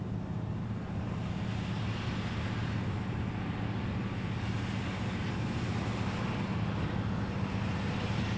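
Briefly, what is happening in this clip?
Case IH Quadtrac 540's diesel engine pulling hard under load as the tracked tractor drags a deep subsoiler and disc harrow through the soil, with a steady low drone.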